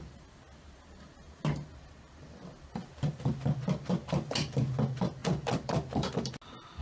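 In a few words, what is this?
whisk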